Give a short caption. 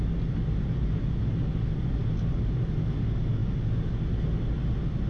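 Steady flight-deck noise of a Boeing 787-8 airliner on short final approach: a constant low rumble with a hiss above it, from airflow and engines, unchanging throughout.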